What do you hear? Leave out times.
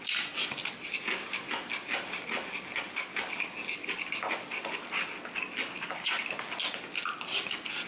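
Eating from a foil takeaway tray: a metal fork clicking and scraping against the aluminium tray, with chewing.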